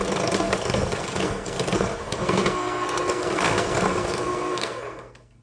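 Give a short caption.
Electric hand mixer running steadily, its beaters whisking sugar and melted butter in a glass bowl, with scattered clicks.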